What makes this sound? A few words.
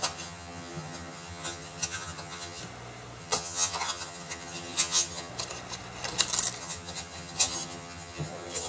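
ink pad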